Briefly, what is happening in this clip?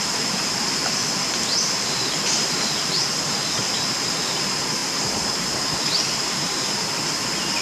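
Forest ambience: a steady high-pitched insect drone.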